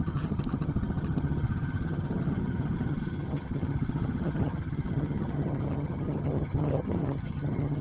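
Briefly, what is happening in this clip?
Royal Enfield motorcycle engine running steadily at low riding speed, picked up by a phone mounted on the rider's helmet.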